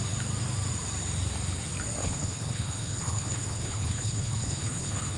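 Steady outdoor ambience: a constant low rumble with a steady high-pitched whine above it and a few faint chirps.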